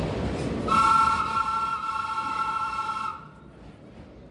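Vintage R1-9 subway train running into a station: wheel-and-rail rumble, then a steady, high-pitched sound of several tones together lasting about two and a half seconds, after which the rumble drops away as the train slows.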